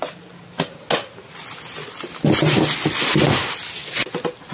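Plastic Tupperware containers being handled: a couple of sharp clicks from a lid being opened, then about two seconds of rustling and knocking as containers are moved about.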